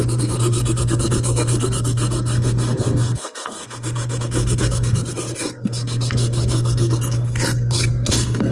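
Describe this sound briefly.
Pencil-top rubber eraser scrubbing back and forth on paper in quick strokes, rubbing out pencil guidelines.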